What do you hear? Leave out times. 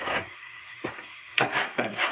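Kitchen knife slicing radish on a plastic cutting board.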